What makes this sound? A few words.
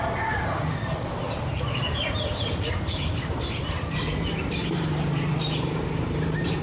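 myna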